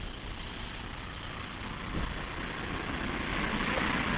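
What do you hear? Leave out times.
Coleman Peak 1 backpacking stove burning kerosene with a large yellow preheat flame.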